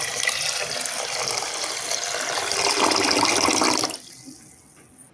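Water poured into a pressure cooker pot over soaked rice and moong dal: a steady pour that stops suddenly about three and a half seconds in.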